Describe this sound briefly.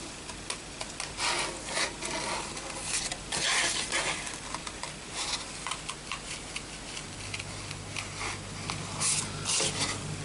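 Small craft scissors snipping around a stamped flower cut from cardstock: quiet, irregular short snips, with a few louder clusters of cuts.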